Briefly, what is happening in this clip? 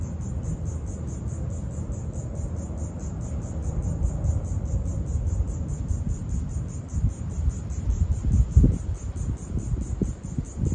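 Insects trilling steadily in a high-pitched, rapidly pulsing drone, over a low rumble.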